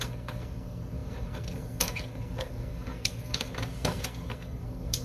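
Light, irregular plastic clicks and taps as hands move the print carriage and handle parts inside a partly disassembled Canon Pixma MG5220 inkjet printer, with a sharper click near the end. A steady low hum runs underneath.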